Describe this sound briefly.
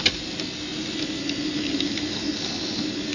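N scale model freight train rolling past, led by a Kato Canadian Pacific AC4400CW and an Athearn NYS&W SD70M: a steady pattering clatter of small wheels on the rails over the hum of the locomotive motors.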